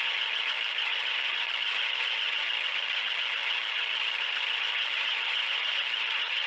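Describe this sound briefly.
Massey Ferguson 165 tractor engine idling steadily while its front loader holds a log.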